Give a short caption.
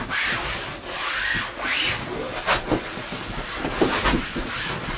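Damp cloth wiping and rubbing over the PVC hull of an inflatable boat in irregular strokes, with occasional short squeaks of cloth on vinyl.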